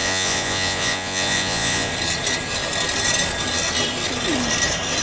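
Machinery running with a steady mechanical rattle and grinding, without letup.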